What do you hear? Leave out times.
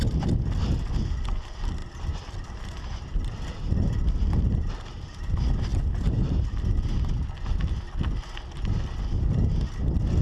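Wind buffeting the GoPro's microphone over the rumble of a Scott Scale 960 hardtail mountain bike's tyres on dirt singletrack. A low, surging roar rises and falls, broken by a few sharp clicks and rattles from the bike going over bumps.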